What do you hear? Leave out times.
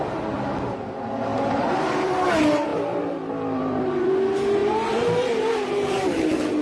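A car's engine revving hard as it accelerates past at speed.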